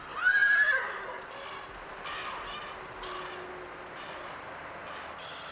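A horse whinnies loudly about half a second in, a high call that drops in pitch, followed by softer, evenly spaced sounds of the horse moving off under its rider.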